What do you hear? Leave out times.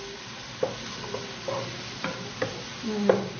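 Sliced beef sizzling in a nonstick wok as it is stir-fried, with a wooden spatula knocking and scraping against the pan now and then.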